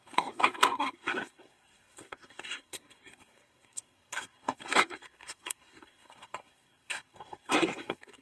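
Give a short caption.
Irregular clicks, knocks and scrapes of plastic parts being handled as a toy RC car is taken apart.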